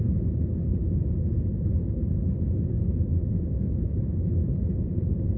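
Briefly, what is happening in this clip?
Cabin noise of an Airbus A321 at takeoff thrust, heard from a window seat over the wing: a loud, steady, deep rumble and whir of the jet engines and airflow as the airliner climbs away after takeoff.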